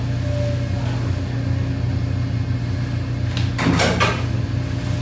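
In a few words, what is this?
X-ray machine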